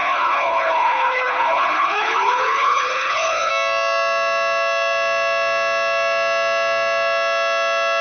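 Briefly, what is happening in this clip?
Miniature 3T22B siren sounding the attack signal.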